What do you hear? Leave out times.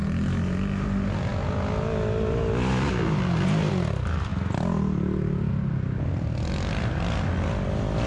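ATV engine revving hard.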